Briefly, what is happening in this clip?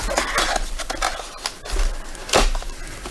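Sealed trading-card hobby box being unwrapped and opened by hand: plastic wrap tearing and crinkling, cardboard flaps moving, and foil card packs rustling as they are pulled out, with many sharp crackles.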